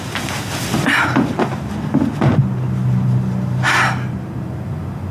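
Clothing rustling as a top is pulled off, with a short sharp click, then a brief breathy puff of noise about four seconds in, over a faint low steady hum.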